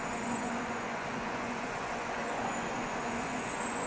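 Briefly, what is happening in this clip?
Steady mechanical hum of shinkansen trains at a station platform, a low tone held over an even rushing noise.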